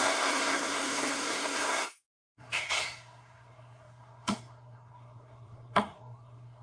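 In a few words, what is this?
power drill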